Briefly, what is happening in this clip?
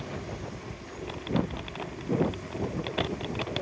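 Wind buffeting the microphone of a camera on a moving bicycle, a steady low rumble with scattered sharp clicks and knocks from the ride.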